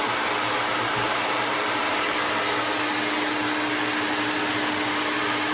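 Hair dryer blowing steadily, with a steady low hum under the rush of air. It cuts off suddenly near the end.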